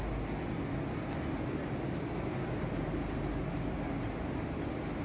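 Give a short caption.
Moored harbour tour boat's engine running with a steady low hum.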